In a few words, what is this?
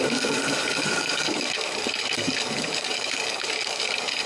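scuba bubbles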